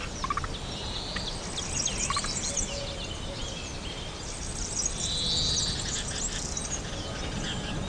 Sound effects > Animals
PORTUGAL MORNING LAKE 3
Some recordings made around sunrise closer to a lake near a forest. Frogs and birds can be heard, Unprocessed recordings made with Zoom recorder
BIRDSONG, FROGS, LAKE, NATURE, WILDLIFE